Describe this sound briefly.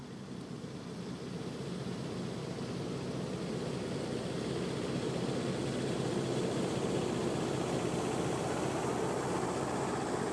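A miniature railway train running past on its narrow-gauge track, a continuous rumble of wheels and carriages over the rails.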